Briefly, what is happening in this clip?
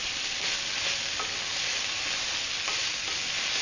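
Cold cooked basmati rice frying in mustard oil in a wok on high heat: a steady high sizzle, with the light scrape and tap of a wooden spatula stirring the rice now and then.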